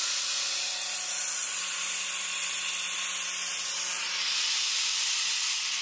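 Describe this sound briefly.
Handheld angle grinder running with its disc grinding the edge of a steel lawnmower blade; the motor's whine sags in pitch a couple of times as the disc bites in.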